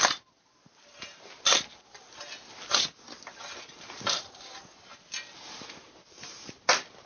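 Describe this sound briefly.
A steel spade scraping and digging into damp soil and compost on a dirt floor as the pile is turned, in irregular sharp scrapes and knocks.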